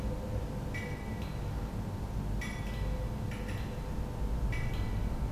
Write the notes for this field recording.
hotel G9 stairway hall, defect fluorescent tube